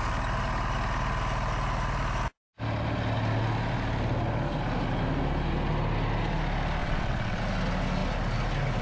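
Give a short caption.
Walk-behind roller compactor's engine running steadily as the machine compacts the soil of the footings.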